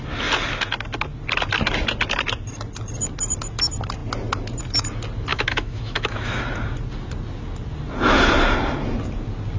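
Quick, uneven clicking of typing on a computer keyboard. A louder noisy whoosh comes about eight seconds in.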